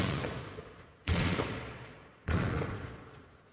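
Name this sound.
basketball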